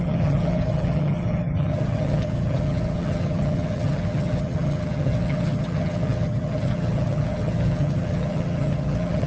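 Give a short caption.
Ford 7610 tractor's four-cylinder diesel engine running steadily under load, pulling a three-furrow plough through the soil.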